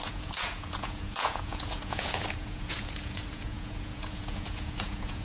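A CD case in clear plastic wrapping being handled and turned over: the plastic crinkles, with two sharp clicks about one and just under one and a half seconds in, then lighter crinkling and a few faint ticks.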